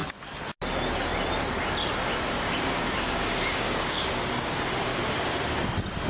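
Outdoor ambient noise: a steady low rumble and hiss, with a few faint high chirps from birds. The sound cuts out briefly just under half a second in.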